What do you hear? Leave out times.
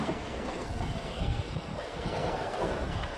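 Small sea waves washing and splashing against the boulders of a rock breakwater, surging louder now and then, with wind buffeting the microphone.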